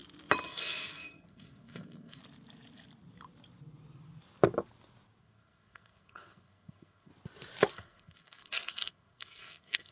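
Red kidney beans poured into a glass measuring cup, a short rattle with a faint glassy ring about a second in; a single knock a little before halfway; then crisp, papery crackling near the end as the dry skin is peeled off an onion.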